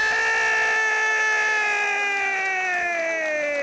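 A football commentator's single long goal shout, held on one call, its pitch slowly sinking toward the end.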